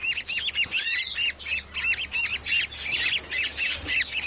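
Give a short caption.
Budgerigars chirping: a dense, unbroken stream of short high chirps and squeaks, many rising in pitch, overlapping one another.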